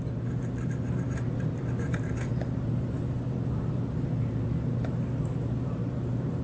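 A steady low hum with a few faint, light clicks of tweezers tapping the glowing coils of a rebuildable atomizer.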